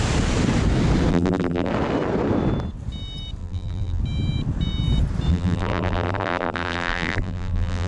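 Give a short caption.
Airflow buffeting the microphone of a paraglider pilot's harness-mounted camera.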